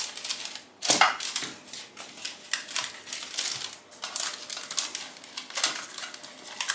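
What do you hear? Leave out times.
Baking paper rustling and crinkling as a sheet of puff pastry is unrolled and pressed into a parchment-lined baking tray.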